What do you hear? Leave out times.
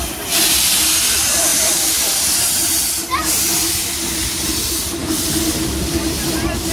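Small 12-inch-gauge steam locomotive hissing steam.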